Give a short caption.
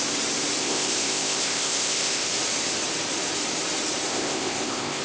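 PET bottle washing line running: a steady rush of water and machine noise, with a faint hum that fades in and out.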